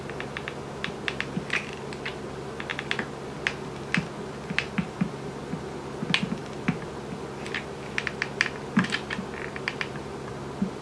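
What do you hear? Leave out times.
Glue gun laying a bead of clear glue around a pipe joint: a run of irregular small clicks and ticks.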